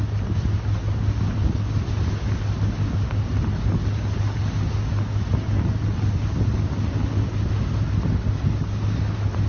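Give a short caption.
Passenger speed boat under way: a steady low engine drone under the rush of water along the hull, with wind buffeting the microphone.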